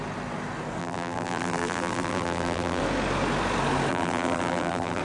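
Car driving past close by behind the riders: a steady engine hum with tyre noise that swells from about one and a half seconds in and eases off near the end.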